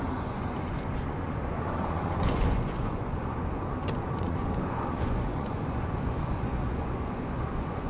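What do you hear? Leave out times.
A car driving in city traffic: steady low engine and road noise.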